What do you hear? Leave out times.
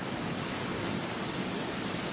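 Steady, even rushing noise with no breaks or sudden sounds, like running water.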